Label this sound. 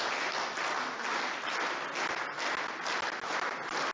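audience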